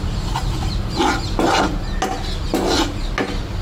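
Steel spoon scraping and stirring flour into melted butter in a nonstick pan, in a run of short strokes about a second in and onward.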